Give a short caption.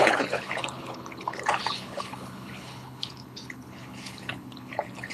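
Kayak paddle strokes in shallow, weedy marsh water: the blade dipping, pulling and dripping in an uneven rhythm.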